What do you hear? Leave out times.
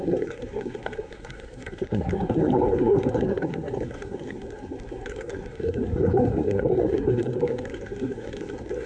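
Scuba diver breathing through a regulator underwater.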